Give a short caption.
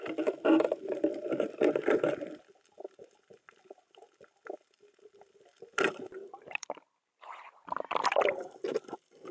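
Muffled underwater sound through a dive camera's housing.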